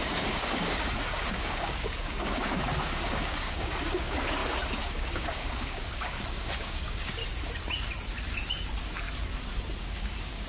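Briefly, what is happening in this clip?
Muddy stream water flowing and splashing as Asian elephants, a baby among them, wade and wallow in it.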